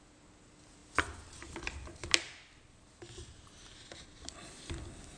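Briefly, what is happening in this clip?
Metal clicks and knocks from a Myford lathe tailstock being handled as its steel barrel is worked into the bore, a really snug fit.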